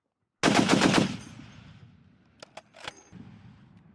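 M2 .50-caliber heavy machine gun firing one short burst of about seven shots, starting just over half a second in, followed by a long rolling echo. Three fainter, sharper cracks come about two and a half seconds in.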